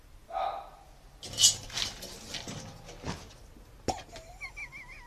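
Two cats confronting each other: a short cat cry, then about a second and a half in a harsh, noisy burst lasting most of a second. A sharp click follows near the end, with a faint warbling whistle after it.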